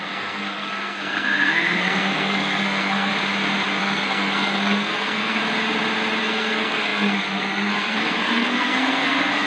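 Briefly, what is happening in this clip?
Kenwood stand mixer's food-processor attachment running, its blade chopping margarine with ground almonds and icing sugar: a steady motor hum with a dense churning noise.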